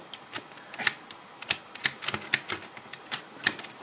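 Sharp, irregular clicks from the Dell Latitude D620 laptop's small wireless on/off switch being flicked back and forth by hand, roughly a dozen in a row.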